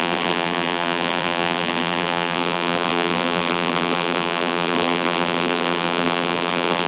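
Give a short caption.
Mountain stream rushing steadily over rocks.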